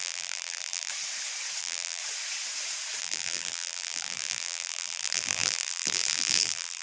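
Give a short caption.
Creek water running steadily, with occasional thumps and rustles of footsteps and brush.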